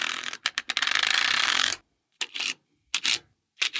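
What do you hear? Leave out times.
Small magnetic balls being handled: sharp clicks as slabs of balls snap together, with rubbing and scraping as they slide across the table.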